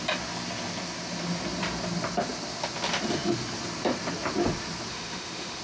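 A handful of short clicks and knocks as a VHF radio handset and a handheld VHF radio are handled, over a low steady background hum.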